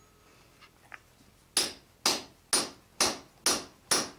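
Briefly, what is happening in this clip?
Hand hammer striking a center punch held on a red-hot iron bar on an anvil.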